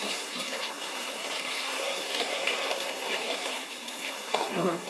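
Tamarind water pouring from a jug into a metal pot of fried vegetables and masala, splashing steadily as the pot fills.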